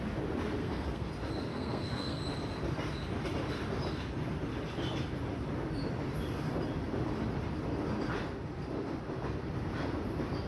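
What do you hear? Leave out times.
Goods train of covered box wagons rolling past at close range: a steady rumble of steel wheels on the rails.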